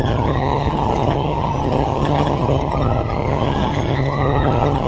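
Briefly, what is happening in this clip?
Loud, steady rushing rumble of a Matterhorn fairground ride in full motion, heard from a rider's seat.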